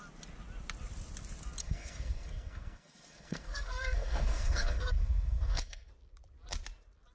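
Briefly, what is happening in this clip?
Geese honking over wind and handling noise.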